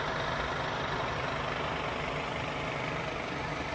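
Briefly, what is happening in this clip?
Scania P280 truck's nine-litre five-cylinder diesel engine running steadily while its HMF loader crane is worked.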